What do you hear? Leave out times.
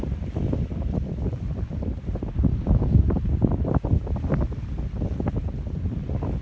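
Wind buffeting the microphone: a rough low rumble that swells and drops in irregular gusts.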